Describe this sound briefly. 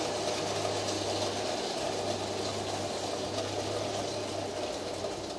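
N-scale model train running along the track.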